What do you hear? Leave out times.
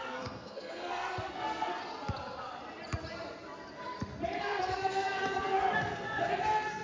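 A basketball bouncing repeatedly on a hard court floor during play, with players' voices calling out over it.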